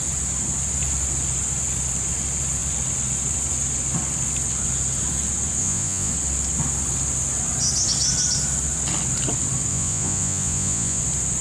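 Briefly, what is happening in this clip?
Insects chirring steadily in a high, even drone.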